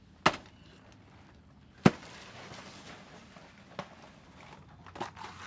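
Two sharp chops of a curved knife into a banana plant's pseudostem, about a second and a half apart, the second followed by a lingering rustle. Near the end, a rougher tearing and scraping as fibrous layers of the cut stem are stripped off.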